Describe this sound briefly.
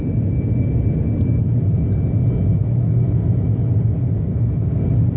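Airliner engines at takeoff power, heard inside the passenger cabin: a loud, steady rumble through the takeoff roll and liftoff.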